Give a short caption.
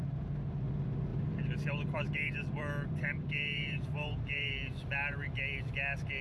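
Cabin sound of a 1997 Pontiac Trans Am WS6's V8 with a Borla exhaust cruising at highway speed near 2,000 rpm: a steady low drone with road noise. A man talks over it.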